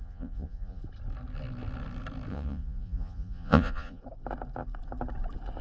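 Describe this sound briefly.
Underwater sound picked up through an action camera's waterproof housing during a breath-hold dive.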